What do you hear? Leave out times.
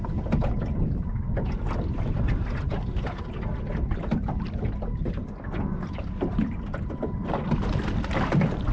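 Wind buffeting the microphone over choppy water slapping against a small boat's hull, with scattered light clicks and knocks.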